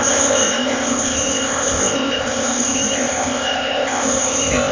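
A colony of Asian honeybees (Apis cerana) buzzing with a steady low hum while the bees are scooped from cardboard into a wooden hive box. A high chirp repeats about once a second behind the hum.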